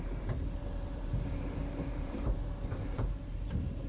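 Heavy truck engine running steadily at idle, with a few light knocks.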